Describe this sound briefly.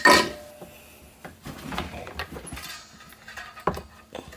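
Scattered light metallic clinks and taps from tools and metal parts being handled while a ground wire is wedged and soldered onto the guitar's tremolo claw.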